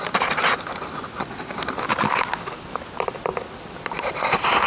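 Scattered light clicks, taps and scraping rustles, loudest near the start and again about four seconds in: hands working on a motorcycle as it is tilted further to drain the last of its engine oil.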